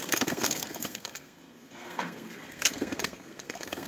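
A flock of domestic pigeons cooing, with many short sharp clicks among the calls. The sound is busiest in the first second and a half and again from about three seconds in.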